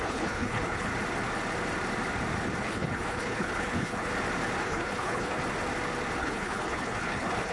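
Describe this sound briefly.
Cummins 8.3-litre compressed-natural-gas engine of a Freightliner FL80 truck idling steadily, heard close up in the open engine bay, with a steady tone running over the idle.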